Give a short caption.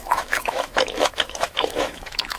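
Close-miked crunching and chewing of pani puri, the crisp fried hollow puri shells filled with potato, onion and chickpeas, bitten and chewed repeatedly.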